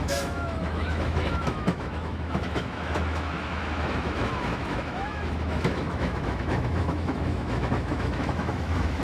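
Joris en de Draak wooden roller coaster train rumbling steadily along its wooden track.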